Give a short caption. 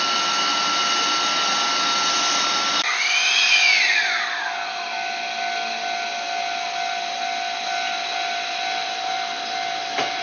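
Hankyu 1000-series electric train pulling out of the station.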